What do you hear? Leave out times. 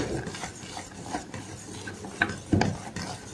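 Wire whisk stirring a thickening milk-based cheese mixture in a steel saucepan, its wires scraping and clicking irregularly against the pan.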